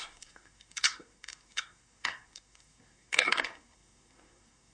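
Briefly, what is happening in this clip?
Snow crab leg shells cracked and snapped apart by hand: a string of sharp cracks and crunches.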